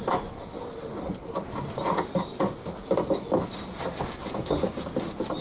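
Hands fitting a bolt through a lawnmower's handle: a few light clicks and taps with faint rubbing between them as the parts are handled.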